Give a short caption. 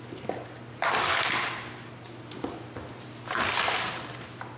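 Sliced, sugared apples being scooped by gloved hands out of a disposable aluminium foil pan and laid into another.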